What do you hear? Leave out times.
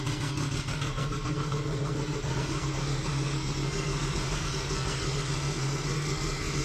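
Sea-Doo RXP-X race jet ski's freshly built Rotax engine running steadily, just after its first start.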